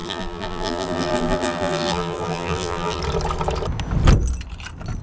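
Water poured from a bottle into a stainless steel dog bowl, splashing and ringing in the metal bowl for about four seconds before stopping. A single loud thump follows about a second later.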